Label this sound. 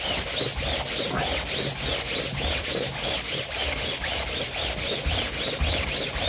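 sanding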